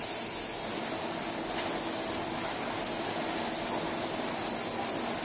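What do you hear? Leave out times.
Steady din of crab-processing machinery, conveyors and motors running, with a constant high whine over it.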